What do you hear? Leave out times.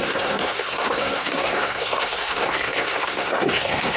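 Thin waterfall trickling and splashing onto rocks and into a shallow pool: a steady rush of water with many small drips.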